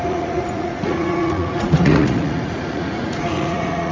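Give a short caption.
Hydraulic bronze-chip briquetting press running: its hydraulic pump and motor hum steadily.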